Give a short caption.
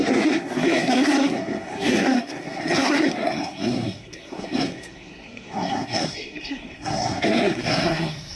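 Two Bengal tigers roaring and growling at each other in a territorial face-off.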